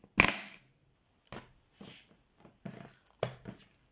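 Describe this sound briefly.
Hands working sticky dough inside a plastic tub and a clip-lock plastic lid being pressed on, with sharp clicks as it shuts. After a pause comes a string of short slaps as the dough is slapped and folded on a steel worktop.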